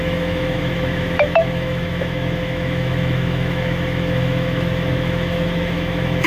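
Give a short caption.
A steady hum with a constant tone, like a fan or appliance, under faint sounds of hands working oil into flour in a steel bowl. A few light clicks break through.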